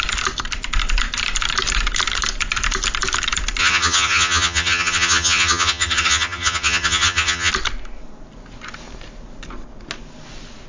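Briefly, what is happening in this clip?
Rapid, continuous clacking of computer keyboard keys being typed on fast and hard.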